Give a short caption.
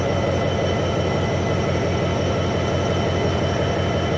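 Class 66 diesel-electric locomotive standing with its two-stroke V12 diesel engine idling: a steady, even low throb with a faint steady whine above it.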